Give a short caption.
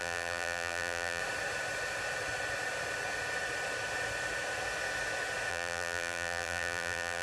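Embossing heat gun running steadily: a fan hiss with a constant high whine, heating embossing powder until it melts.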